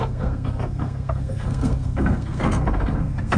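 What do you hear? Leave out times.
A 1993 Subaru Sambar kei truck's 660 cc engine running steadily at low speed, heard from inside the cab, with frequent knocks and rattles as the truck bumps over a rough dirt trail.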